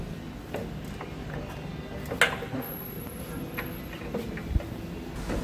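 A few faint, sparse metallic clicks and taps as a track bar's heim-joint rod end is handled and fitted into its bracket, the sharpest about two seconds in.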